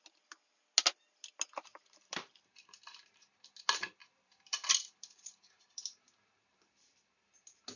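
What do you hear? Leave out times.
Small screwdriver clicking and scraping in the tiny screws that hold a hard drive's circuit board, with the little metal screws clinking as they are taken out and handled. Irregular sharp clicks and taps throughout, now and then close together.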